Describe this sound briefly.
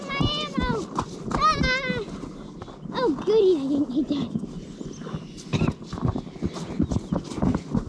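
Footsteps crunching on snowy ice close by, with high-pitched children's voices calling out.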